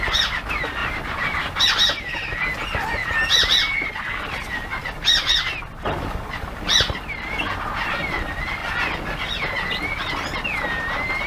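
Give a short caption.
Roul-roul (crested wood partridge) chicks peeping: a continuous stream of short, rising-and-falling high chirps, with a few sharp taps and rustles among them.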